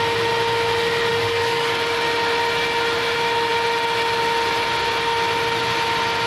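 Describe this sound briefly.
Small computer CPU fan running steadily, a constant whirring hiss of moving air with a steady whine over it.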